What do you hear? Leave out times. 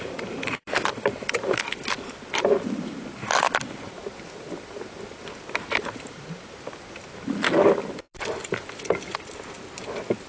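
Sea water heard through a camera held underwater: irregular clicks, crackles and bubbling with swirling water movement.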